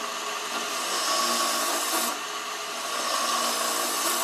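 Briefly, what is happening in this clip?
Wood lathe spinning a segmented vase while a hand-held gouge cuts into its rosewood rim, a steady rasping, hissing cut over the lathe's hum.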